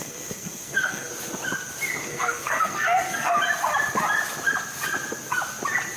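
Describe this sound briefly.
Pack of rabbit hounds giving voice on a running rabbit's trail.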